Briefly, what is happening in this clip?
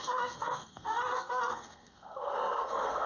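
Farm animals calling in a run of short, repeated calls, one after another.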